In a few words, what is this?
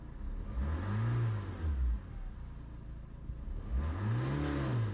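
diesel engine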